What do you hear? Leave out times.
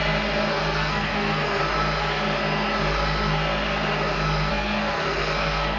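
Cordless drill running steadily at moderate speed, a small glass-and-tile bit grinding a pilot hole into the wall tile under light, gentle pressure.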